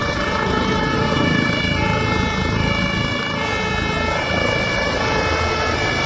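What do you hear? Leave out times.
Emergency vehicle's two-tone siren, stepping back and forth between a high and a low pitch, over steady traffic noise.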